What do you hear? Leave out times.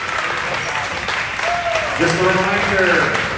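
Indoor volleyball rally on a gym floor: ball strikes, short sneaker squeaks and players' calls.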